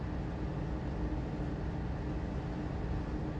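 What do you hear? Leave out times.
Mercedes-Benz Citaro O530 bus at a steady cruise: an even engine drone with road noise, heard from inside the cabin.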